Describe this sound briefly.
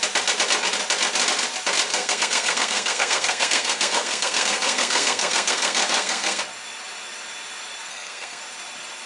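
Band sawmill running through a cut.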